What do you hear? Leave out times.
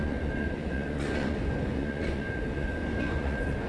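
Double-stacked container wagons of a freight train rolling past steadily, with a dense rumble and irregular clicks from the wheels. A thin, high wheel squeal comes and goes over the rumble.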